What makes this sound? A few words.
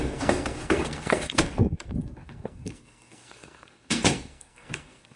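footsteps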